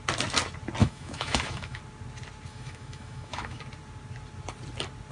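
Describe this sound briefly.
Two cats play-fighting on a bed: soft rustling and scuffling of paws and bodies on the bedding, with short scratchy clicks.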